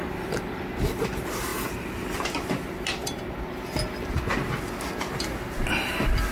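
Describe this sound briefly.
Scattered small clicks and taps of hands handling the parts of a subwoofer being reconed, about ten in all, over a faint steady hum.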